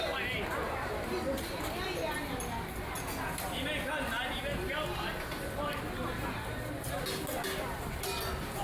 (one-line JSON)
{"title": "Yangmei, Taoyuan County - Traditional Market", "date": "2013-08-14 11:58:00", "description": "walking in the Traditional Market, Sony PCM D50+ Soundman OKM II", "latitude": "24.92", "longitude": "121.18", "altitude": "191", "timezone": "Asia/Taipei"}